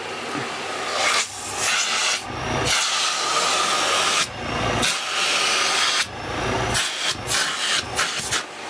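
AEG Ultraone bagged cylinder vacuum cleaner (750-watt motor) switched on with a click, its motor spinning up with a rising whine. Its exhaust air then rushes across the microphone in uneven gusts.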